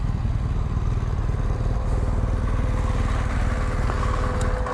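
Motorcycle engine running at low speed while the bike is ridden slowly through a turn, heard from on the bike as a steady low rumble. A thin steady whine sits over it from about two seconds in and drops slightly in pitch near the end.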